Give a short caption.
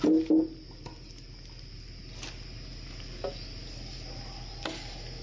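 Hollow knocks of heavy wooden timber being struck and shifted as a post-and-beam frame is fitted together.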